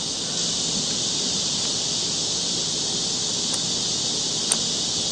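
Steady high-pitched chorus of insects, with a few faint clicks as a knife works the hard, scaly skin of a cooked gar, the sharpest about four and a half seconds in.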